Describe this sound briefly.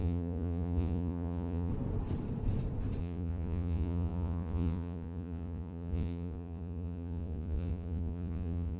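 Cabin noise inside a MAZ-103 city bus at highway speed: steady engine drone and road rumble, with frequent short rattles and clicks from the body.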